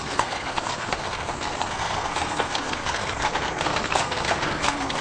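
Hooves of several horses clip-clopping, a dense, irregular run of hoofbeats as a two-horse chariot and mounted riders move off.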